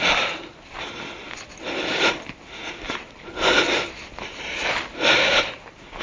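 Heavy breathing of a person on the move, a hard, noisy breath about every second or so.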